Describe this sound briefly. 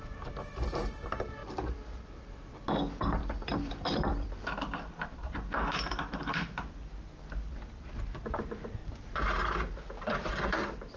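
Hand assembly of small metal parts: scattered clicks and clinks of screws, washers and a nut driver on aluminium rails.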